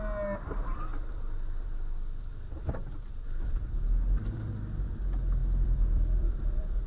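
Steady low rumble of a car's engine and road noise inside the cabin, with a short knock about two and a half seconds in.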